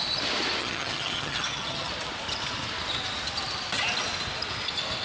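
Wheelchair rugby play on a hardwood gym floor: rugby wheelchairs rolling and the ball bouncing, with one sharp knock about four seconds in.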